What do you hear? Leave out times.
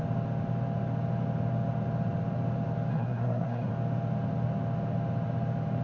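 Steady electrical and fan hum of a running Tektronix 4054A computer.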